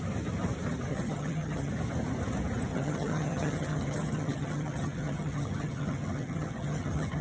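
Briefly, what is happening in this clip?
Jaw crusher running under load, crushing large rocks: a steady, loud, dense grinding rumble of the machine with rock cracking and knocking faintly within it.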